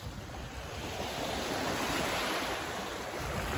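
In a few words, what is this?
ocean waves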